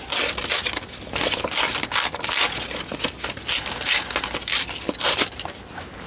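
A sheet of paper being torn by hand in a series of short, irregular rips, with crinkling as the sheet is handled.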